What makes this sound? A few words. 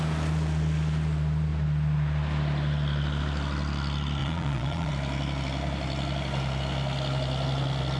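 truck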